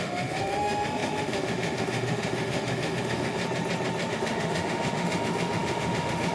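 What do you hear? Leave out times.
Brother Innovis XV computerised sewing machine sewing a zigzag stitch.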